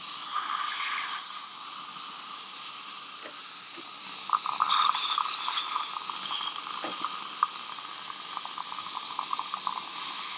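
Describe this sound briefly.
Steady hiss of water spray and suction in the mouth during dental tooth preparation.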